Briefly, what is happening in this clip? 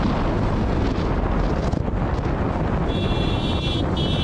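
Wind buffeting the microphone of a moving motorcycle, a loud steady rumble with road and engine noise underneath.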